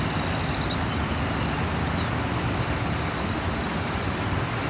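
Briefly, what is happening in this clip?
Steady rush of river water churning over rocks, with a motor vehicle crossing the bridge overhead.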